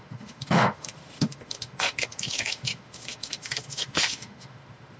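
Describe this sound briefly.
Plastic wrapping on a trading-card repack box being torn open and crinkled, with sharp cracks and snaps.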